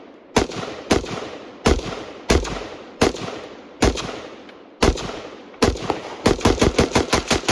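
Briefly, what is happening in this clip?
Semi-automatic AR-style rifle on a 3D-printed PLA lower receiver being fired: a few clicks.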